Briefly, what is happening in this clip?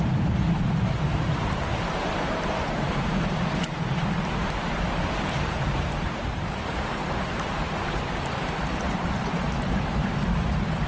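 Small shallow creek running steadily over its bed, an even rushing wash of water, with a low rumble that swells and fades several times.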